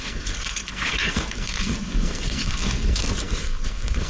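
Irregular rustling, clicks and shuffling footsteps of boots in wet mud and dry grass, over a low rumble.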